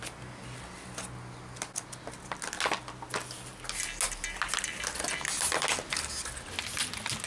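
Plastic blister packaging being pulled and torn open by hand to free a padlock: a run of sharp crinkles and clicks, starting about one and a half seconds in and thickest near the end.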